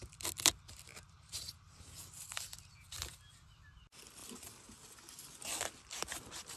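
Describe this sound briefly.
Dry leaf litter and burnt debris rustling and crackling as they are disturbed, in short irregular snaps.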